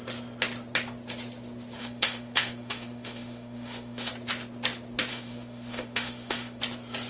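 A deck of tarot cards being shuffled by hand: a run of quick, irregular card snaps and slaps, several a second.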